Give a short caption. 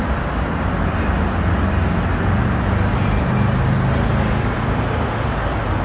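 Docklands Light Railway train running past on the viaduct and receding, over continuous road-traffic noise.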